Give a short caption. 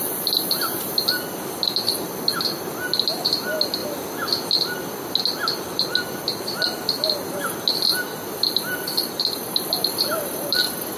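Tropical montane forest ambience.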